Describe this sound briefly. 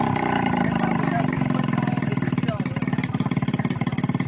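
Small outboard engine on a plywood powerboat running on a test run.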